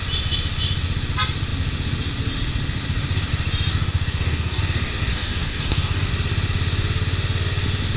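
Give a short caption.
Bajaj Pulsar 200 DTSI's single-cylinder engine running under the rider in city traffic, heard through an action camera's waterproof case.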